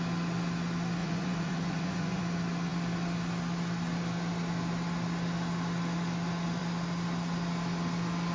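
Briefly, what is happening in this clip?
Steady low machine hum with a fainter even hiss and a few thin steady tones above it, unchanging throughout.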